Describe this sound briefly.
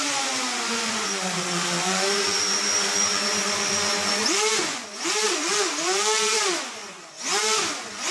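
Electric motor spinning an 8-inch carbon fiber propeller under changing throttle.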